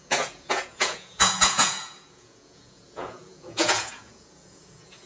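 Knife blade scraping grated coconut off a plastic cutting board into a steel pot in a quick run of short strokes, ending in a louder clatter with a couple of knocks about one and a half seconds in. Later, one or two softer scrapes of a spoon stirring the greens in the steel pot.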